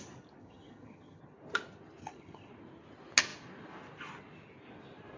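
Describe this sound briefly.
A few sharp slaps and clicks on a ceramic tile floor, spaced irregularly, from a hand patting the tiles and a dog's paws moving on them.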